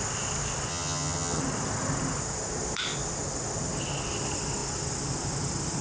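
A single sharp metallic click about two and a half seconds in. It is the hammer of a North American Arms 22S mini-revolver falling on a .22 short cartridge that fails to fire, a misfire from a light primer strike. Insects drone steadily in the background.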